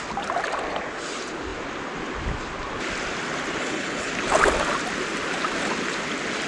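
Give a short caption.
Shallow, rocky creek water flowing and rippling steadily.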